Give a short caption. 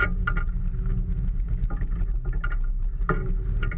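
Small fishing boat under way at sea, picked up by a boat-mounted camera: a loud, steady low rumble of motor, wind and water, with irregular clicks and knocks over it.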